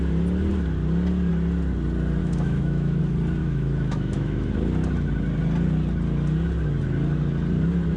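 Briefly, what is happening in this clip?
Polaris RZR Turbo S side-by-side's engine running at low, crawling speed over rocky ground, the revs rising and easing in small swells as the throttle is worked.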